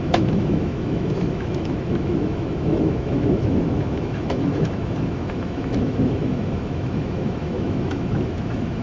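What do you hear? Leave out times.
Low, uneven rumble of distant thunder, swelling and fading.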